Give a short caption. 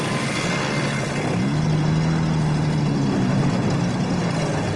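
Heavy military trucks driving past, their engines running under a steady noisy rumble.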